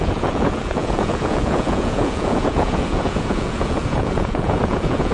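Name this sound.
wind noise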